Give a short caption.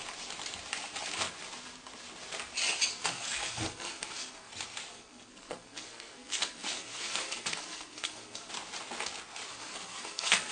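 A beagle chewing, shaking and dragging a plush toy on a linoleum floor: irregular rustling, scraping and clicking.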